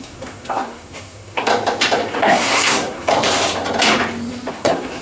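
Hand tools and loose metal parts clanking and scraping against the truck's sheet-metal front end while it is being unbolted: a run of sharp knocks, the loudest about two and a half and four seconds in.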